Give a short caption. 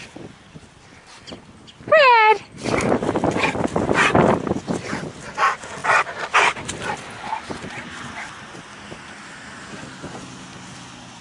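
Cane Corso dogs moving about in grass.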